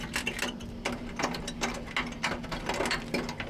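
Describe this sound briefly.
Small cordless die grinder with a disc grinding rusted sheet steel.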